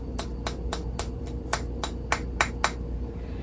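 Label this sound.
tapping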